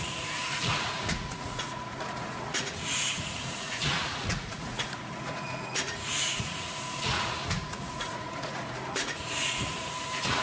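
SP 750 plastic cup thermoforming machine running: a steady hum with sharp clacks and knocks from its moving parts, and a burst of hiss about every three seconds.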